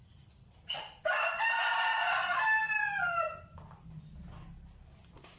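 A rooster crowing once, one long call of about two and a half seconds that drops in pitch at the end.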